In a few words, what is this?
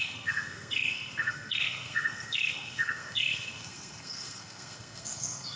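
bird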